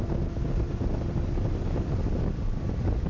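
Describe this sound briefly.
Heavy wind and road noise inside a Porsche 981 Cayman's cabin at about 120 mph on track.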